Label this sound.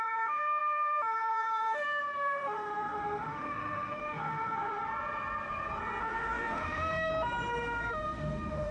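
police siren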